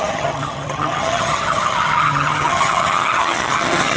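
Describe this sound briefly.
Subaru Impreza GC8 competition car's flat-four engine revving hard up and down over and over as it is driven flat out through tight turns, with tyres squealing and skidding on tarmac.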